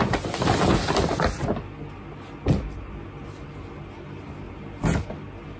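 Clothes and paper rustling as a pile shirt jacket is laid over a wool coat. The rustling lasts about a second and a half, followed by two short, sharp handling noises about two and a half and four and a half seconds in.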